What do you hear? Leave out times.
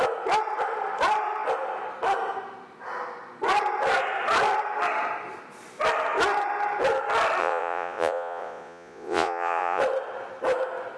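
Dogs barking and yipping during rough play.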